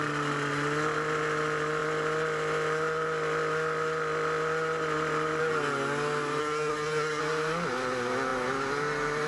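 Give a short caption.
Two-stroke KTM 250 EXC enduro motorcycle engine revved and held at steady high revs while waiting to start.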